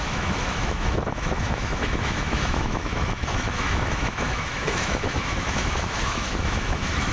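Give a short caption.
Pakistan Railways passenger train running, heard from beside the open coach doorway: a steady rumble of wheels on rail with clickety-clack over the joints.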